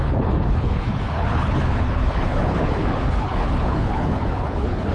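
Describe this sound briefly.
Steady rumbling road and wind noise, as from a moving car, with wind buffeting the microphone.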